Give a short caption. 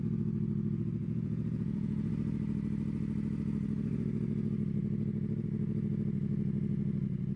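2014 Yamaha R1's crossplane inline-four idling through a Danmoto aftermarket dual exhaust.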